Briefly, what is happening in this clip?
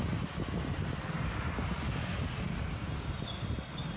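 Road traffic heard from a moving vehicle: a steady low engine and tyre rumble.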